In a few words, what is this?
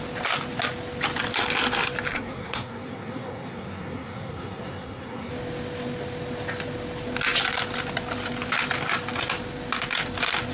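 plastic beads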